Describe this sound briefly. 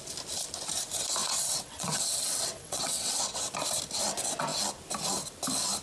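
A wooden stir stick scraping and rubbing inside a thin plastic cup, in irregular strokes, as epoxy resin is scraped out of it.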